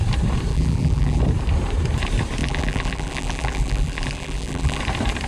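Wind buffeting a ride-along camera's microphone over the low rumble of a mountain bike rolling fast down a dirt trail, with frequent sharp clicks and rattles from the bike and the trail surface.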